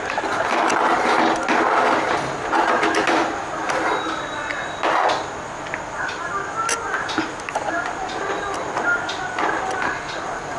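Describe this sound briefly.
Kitchen knife cutting through soft steamed dhokla.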